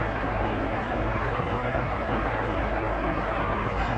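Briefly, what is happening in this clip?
Steady in-flight cabin noise of a Boeing 747 in cruise: the even rush of airflow and engines heard inside the cabin.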